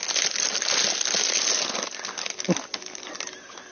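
Clear plastic cracker wrapper crinkling as a child's hands fumble with it, dense for about two and a half seconds and then dying down. A brief voice sound comes about two and a half seconds in.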